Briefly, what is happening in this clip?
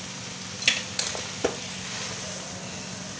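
Vegetables sizzling softly in a karahi as boiled egg noodles are added.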